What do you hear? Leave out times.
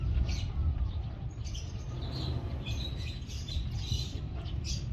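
A flock of house sparrows chirping.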